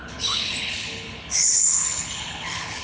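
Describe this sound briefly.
Yellow-faced parrots (Poicephalus flavifrons) calling.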